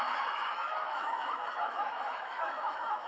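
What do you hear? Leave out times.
Several people laughing together, a continuous mass of overlapping laughter.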